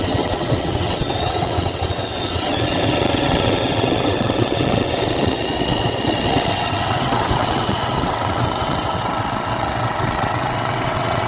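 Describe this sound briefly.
Motorcycle engine running steadily while riding, with wind and road noise.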